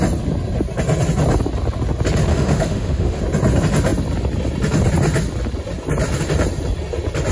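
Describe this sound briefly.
Freight train of tank cars rolling past close by: steady rumble of wheels on rail with a regular clickety-clack as each car's wheels pass over the track.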